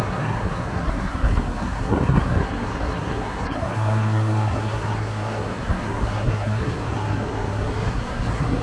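City street traffic: vehicle engines running with a low steady hum, and a brief louder swell about one and a half seconds in.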